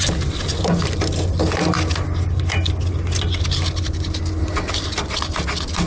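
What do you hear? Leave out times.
Pliers and fingers working on a skid steer's backup alarm wiring, an irregular run of small metal clicks and scrapes as the tool grips the terminal nut and knocks against the bracket. A low rumble comes and goes underneath.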